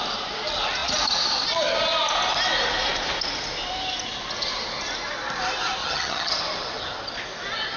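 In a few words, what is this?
basketball game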